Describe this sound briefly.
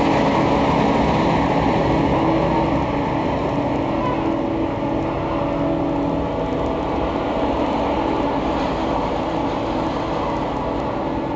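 Diesel engines of a Claas Axion tractor and a Claas Jaguar forage harvester running together in a steady drone, easing off gradually as the tractor and its container trailer pull away.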